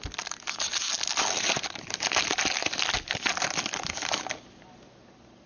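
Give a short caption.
A 2016-17 O-Pee-Chee hockey card pack's wrapper being torn open and crinkled.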